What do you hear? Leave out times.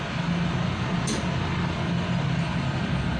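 Sharp clicks and scrapes of a small screwdriver on the screws of a motorcycle's handlebar switch housing as it is being opened, a dozen or so scattered through, over a steady low engine rumble.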